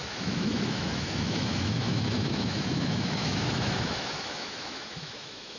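Small sea waves washing on a sand beach, with wind buffeting the microphone from about half a second in, dying away after about four seconds.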